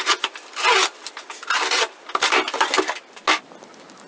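A cardboard box being cut open and unpacked: a utility knife slicing packing tape, with cardboard scraping and rustling and three sharp clicks in the second half.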